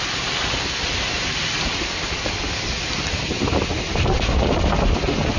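Wind buffeting the microphone outdoors in a storm, a steady rush with low rumbling gusts that grow stronger about three and a half seconds in.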